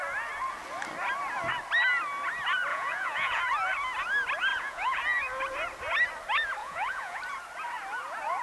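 Coyotes yipping and howling together in a group chorus, many quick rising and falling yips and wavering howls overlapping.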